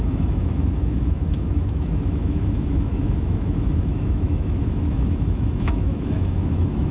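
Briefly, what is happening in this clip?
Airbus A320-214's CFM56 turbofan engines at takeoff thrust, heard from inside the cabin over the wing, with a steady deep rumble from the takeoff roll.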